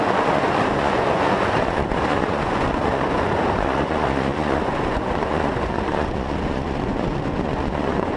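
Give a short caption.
Steady rushing wind on the microphone of a camera mounted outside a moving vehicle, over the vehicle's road and driving noise.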